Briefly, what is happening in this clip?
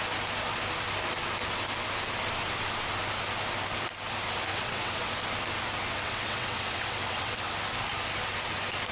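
Sliced shallots and diced filling sizzling steadily in oil in a non-stick pan, with a couple of sharp clicks.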